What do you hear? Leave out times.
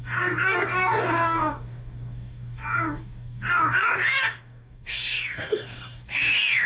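A domestic cat meowing over and over: about half a dozen drawn-out meows that rise and fall in pitch, some coming in quick pairs, over a steady low hum.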